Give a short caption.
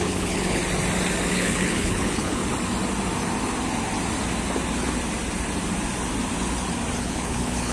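Street traffic.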